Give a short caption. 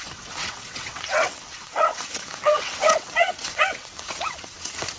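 Rabbit-hunting dog barking.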